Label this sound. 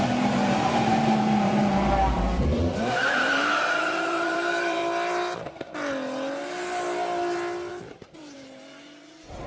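car engine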